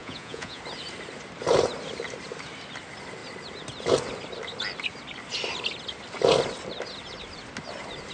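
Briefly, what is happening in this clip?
Traditional rope-spun wooden churn stick turning back and forth in a clay pot, churning curd into butter for ghee.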